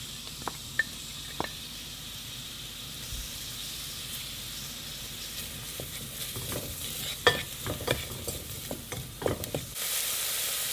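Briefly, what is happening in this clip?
Diced onion sizzling in olive oil in a stainless steel saucepan, stirred with sharp knocks and scrapes against the pot.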